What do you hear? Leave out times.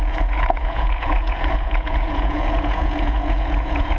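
Continuous rumble and rattle of mountain bike tyres rolling over a gravel track, picked up by the riding camera.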